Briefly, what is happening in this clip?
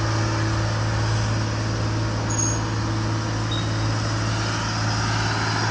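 Case 125B excavator's diesel engine running under load with a steady drone, and a whine that bends up and down in pitch as the boom and bucket move. A few sharp knocks come from the bucket working stumps and dirt.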